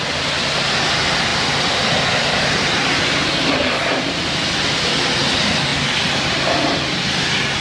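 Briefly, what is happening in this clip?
Pressure washer spraying.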